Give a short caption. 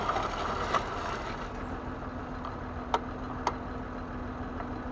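Massey Ferguson 135's 2.5-litre three-cylinder diesel engine running steadily, with occasional sharp knocks and clatter.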